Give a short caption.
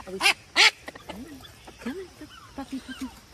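Ducks quacking.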